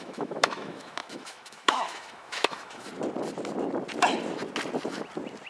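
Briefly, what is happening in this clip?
Tennis rally on a hard court.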